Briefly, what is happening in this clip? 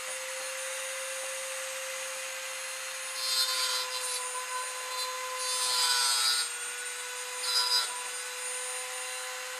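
Dremel rotary tool with a metal cut-off wheel, mounted in a router base, spinning up to a steady high whine.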